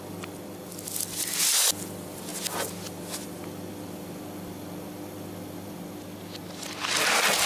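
Steady low hum, with two rushes of rustling, scraping noise that swell up and then cut off abruptly, the way sounds do when played backwards: one about a second in, and a longer one near the end.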